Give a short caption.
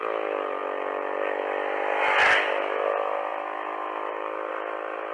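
Motorcycle engine accelerating hard past.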